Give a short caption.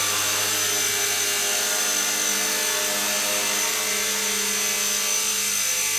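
Align T-Rex 250 electric RC helicopter in a Mi-24 Hind scale fuselage flying and hovering, with a steady high whine from its motor and gears over the rotor's buzz.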